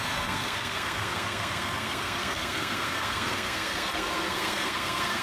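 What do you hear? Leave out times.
iRobot Roomba 871 robot vacuum running steadily across a hard tiled floor, its suction motor and brushes making an even whirring noise.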